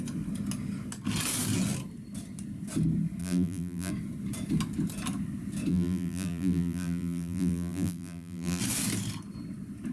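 Metal latch needles of a single-bed knitting machine clicking and clinking as stitches are lifted and moved with a hand transfer tool. Two louder brief scrapes stand out, one about a second in and another near the end.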